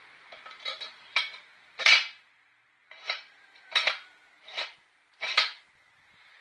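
Welded steel bracket clanking against the steel rails of a base frame as it is set down and slid along them. There are about eight metallic knocks, each with a short ring; the last four come at an even pace, a little under one a second.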